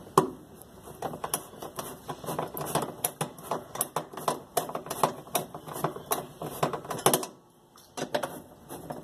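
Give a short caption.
Hand ratchet wrench clicking in quick runs as bolts are driven into the metal mounting plate of a washing machine's drive mechanism, with separate sharp knocks and clinks of metal tools and parts in between.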